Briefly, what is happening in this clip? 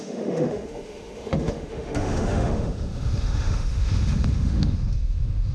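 Mountain bike descending fast on a dirt trail, heard from a helmet camera: wind buffeting the microphone and tyres rumbling over the dirt, with sharp knocks and rattles as the bike hits bumps.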